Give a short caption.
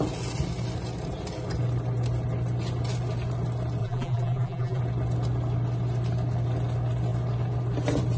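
Orange bell pepper pieces sizzling faintly in a nonstick frying pan as they are stirred and turned with a spatula, with a few sharp knocks of the utensil on the pan.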